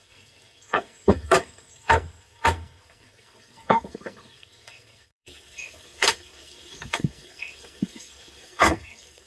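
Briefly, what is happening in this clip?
Mallet blows on a wooden table frame, knocking the rails' mortise-and-tenon joints home into the legs.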